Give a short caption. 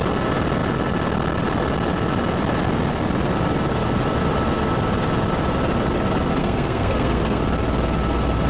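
Helicopter engine and rotor running steadily, heard from inside the cabin: a dense constant drone with a steady high whine over it.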